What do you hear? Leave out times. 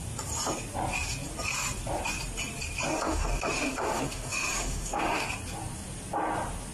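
Fingers rolling batter-coated banana pieces in dry breadcrumbs in a ceramic plate: faint, irregular rustling and scratching of the crumbs, with occasional light clinks of the plate and a few soft knocks.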